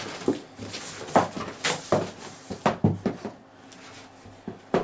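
Cardboard boxes being handled and shifted inside a larger shipping carton: an irregular string of knocks, scrapes and rustles, with a quieter pause a little past the middle.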